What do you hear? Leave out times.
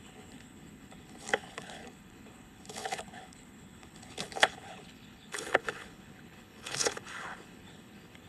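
Kitchen knife slicing through scallions onto a wooden cutting board.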